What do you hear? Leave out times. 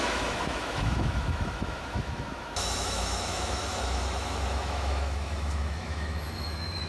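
Diesel-hauled passenger trains passing close by at speed: engine noise with the rattle and clatter of wheels on the rails, in two loud passes.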